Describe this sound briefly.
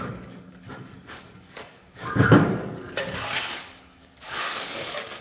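A heavy truck wheel and tire being worked off the hub and over the wheel studs: knocks and scraping.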